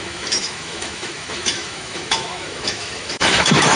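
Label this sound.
footsteps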